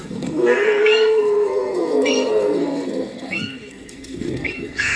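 Animal calls: one long low call that rises and falls in pitch over about two and a half seconds, among repeated short, higher calls that rise in pitch, with a louder one near the end.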